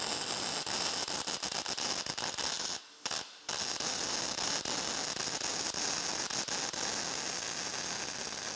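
MIG welder arc crackling steadily as it lays a weld bead joining steel bars to a steel plate. The crackle stops briefly about three seconds in, starts again, and stops near the end.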